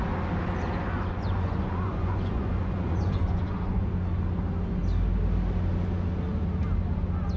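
A steady low rumble with a hum under it. Short, high bird calls recur over it every second or so.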